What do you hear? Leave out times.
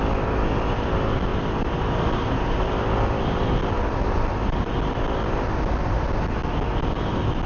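Kymco KRV 180 scooter's single-cylinder engine under way.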